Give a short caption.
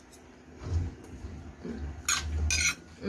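Metal spoon scraping and clinking against a ceramic plate while scooping rice and curry.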